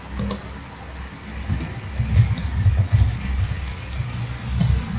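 Typing on a computer keyboard: a quick run of key clicks, with one louder keystroke near the end.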